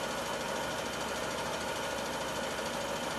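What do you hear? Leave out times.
A machine running steadily: an even motor drone with several held tones.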